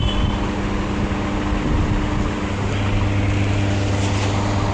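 Steady mechanical hum with low droning tones, like an engine running, and a deeper drone joining a little past halfway.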